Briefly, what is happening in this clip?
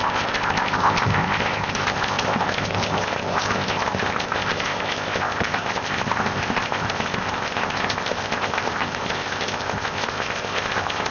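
Coconut cream simmering in a pan with sliced green papaya: a steady bubbling with many small crackles and pops.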